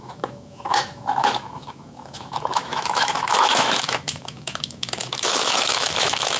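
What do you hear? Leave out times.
A small cardboard toy box handled and opened.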